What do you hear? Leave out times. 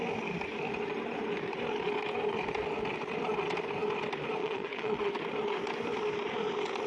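Milling machine running steadily, its disc-shaped form cutter milling the thread of a steel worm shaft.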